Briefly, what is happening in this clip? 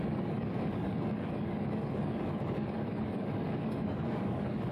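Steady cabin noise of an Embraer 195 in flight, heard from a window seat over the wing: the General Electric CF34-10E turbofans and the airflow make an even roar with a faint steady whine in it.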